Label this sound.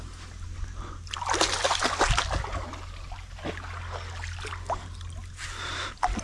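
water splashing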